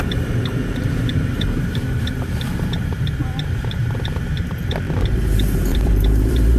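Engine and road rumble heard from inside a moving car's cabin, growing louder about three-quarters of the way through. A faint, light ticking, about four a second, runs through the first half.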